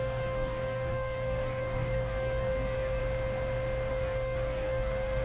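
Steady electrical hum with a constant mid-pitched tone and its fainter overtones above it, unchanging throughout.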